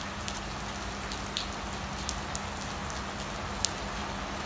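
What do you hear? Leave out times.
Steady rain falling on a wet station platform, with scattered sharp drops striking close by.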